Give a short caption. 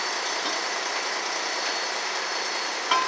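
Heavy-duty tow truck running steadily while its underlift boom is worked.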